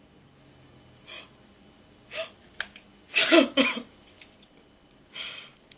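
A person's short breathy vocal sounds: a few quick breaths or huffs, and a louder gasp-like outburst about three seconds in, with a small click just before it.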